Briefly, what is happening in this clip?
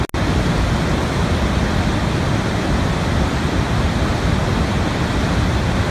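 A large waterfall with heavy white water plunging into a gorge makes a dense, steady rush.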